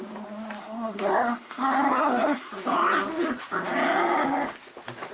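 Cavalier King Charles Spaniel puppies play-growling while they tug at a toy, in several bouts that grow louder from about a second in.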